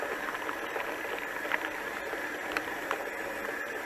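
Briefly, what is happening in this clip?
Bicycle rolling along a gravel forest path: steady tyre and drivetrain noise with occasional sharp rattles over bumps.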